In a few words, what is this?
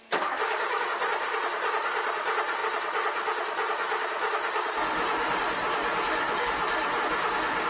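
engine starter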